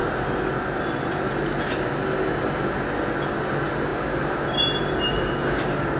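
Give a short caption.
Singapore MRT Circle Line train running, heard from inside the carriage: a steady rumble of wheels and motors with a faint high whine and a few light clicks and rattles.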